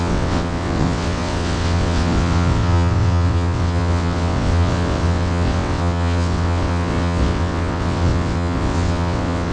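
Heavy rain pouring steadily. A brief low rumble rises under it about two and a half seconds in.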